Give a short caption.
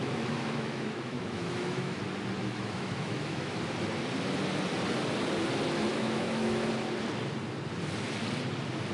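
Engines of several demolition derby cars running and revving together, their pitches rising and falling against one another.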